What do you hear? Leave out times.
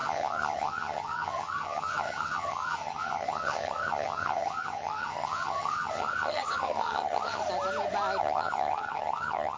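Two fire truck sirens sounding together without a break.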